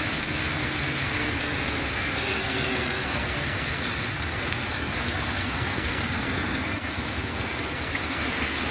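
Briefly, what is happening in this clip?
Heavy rain pouring steadily onto a road, with vehicle tyres hissing past on the wet surface.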